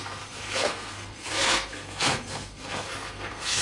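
Backpack fabric and stuff sacks rustling in several short swishes as items are handled and pushed into the top of an MLD Exodus pack.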